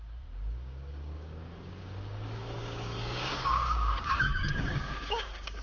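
Car engine accelerating, its pitch rising, then tires squealing loudly in a skid for about two seconds, with a few sharp knocks near the end of the squeal.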